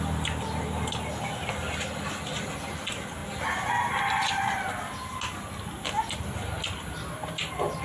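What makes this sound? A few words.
rooster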